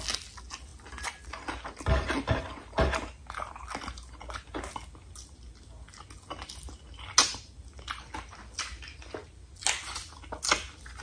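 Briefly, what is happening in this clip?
A person chewing and crunching fried dried milkfish with rice up close, with irregular sharp crunches and clicks of the mouth.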